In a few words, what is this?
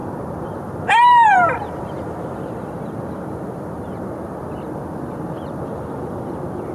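jackal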